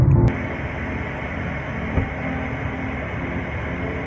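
Low road rumble inside a moving car for the first half-second, then a sudden cut to a quieter, steady hiss with faint steady tones, broken by a single short knock about two seconds in.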